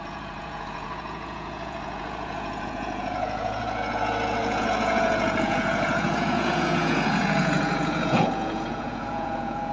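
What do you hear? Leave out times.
Massey Ferguson 385 tractor's four-cylinder diesel engine running steadily under load while pulling a spring-tine cultivator through the soil. It grows louder as the tractor approaches.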